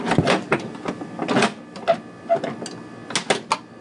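Rod hockey table game being played: irregular sharp plastic clacks and knocks of the rods, players and puck, loudest about half a second in.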